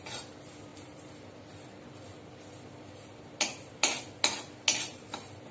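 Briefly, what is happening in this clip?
A spatula clinking and scraping against a metal kadai as sesame seeds are dry-roasted and stirred. There are a few scattered clinks.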